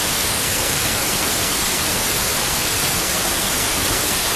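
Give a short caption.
Steady, loud hiss like static or white noise, high and even, with nothing else standing out from it.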